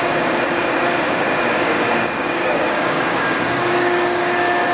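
Steady hum and whir of running machinery in a machine shop, with several steady tones held throughout.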